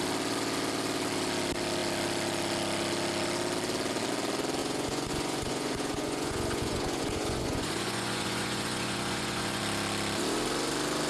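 Homemade gasoline engine converted from a car air-conditioning compressor, running steadily; its speed wavers up and down, dipping twice, while the fuel mixture is adjusted by hand.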